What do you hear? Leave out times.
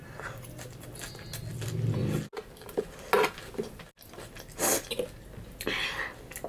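Cutlery clinking and scraping against a plate at irregular intervals while noodles are eaten, with chewing in between.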